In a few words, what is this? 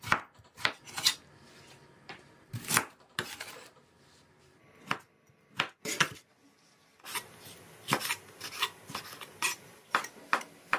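knife chopping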